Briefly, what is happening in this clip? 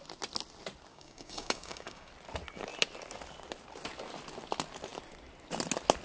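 Boots walking over dry forest litter, twigs and dead branches snapping and crackling underfoot in irregular steps.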